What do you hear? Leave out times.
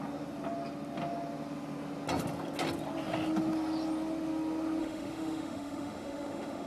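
Kobelco 135SR excavator's diesel engine and hydraulics running steadily under load as it digs, lifts and swings, a steady hum that shifts slightly in pitch.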